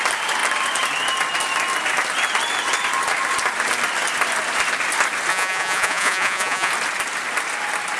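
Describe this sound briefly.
Large concert audience applauding in a dense, steady patter of clapping.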